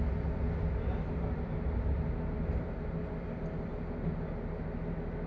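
A Noto Railway NT200 diesel railcar idling at a standstill: a steady low engine hum with a rumble that swells briefly twice.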